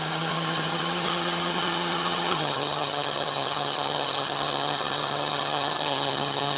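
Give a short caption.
Kawasaki ZX-10R inline-four engine heard on board while riding.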